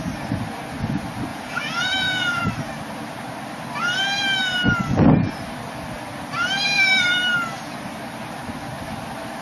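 A cat meowing: a call trailing off at the start, then three more drawn-out meows about two and a half seconds apart, each rising and then falling in pitch. A loud thud comes about halfway through.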